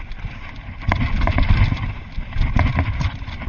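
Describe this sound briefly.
Mountain bike running fast down a dirt forest trail.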